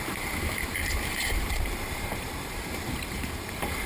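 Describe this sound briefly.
Muffled handling noise through a GoPro dive housing: a few short knocks and rustles as gloved hands work gear against a plastic kayak, over a low, steady rumble.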